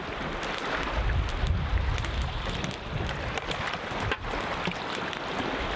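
Wind rushing steadily and buffeting the microphone in low gusts, with a few scattered light clicks and knocks.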